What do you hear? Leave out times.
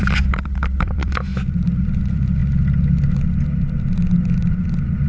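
Turbocharged Nissan KA24DET four-cylinder engine under hard acceleration, heard from inside the car's cabin.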